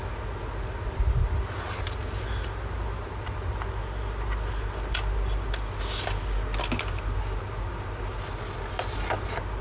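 Sheets and strips of paper being handled and slid across a cutting mat: soft rustles and swishes with a few sharp ticks, over a low steady hum.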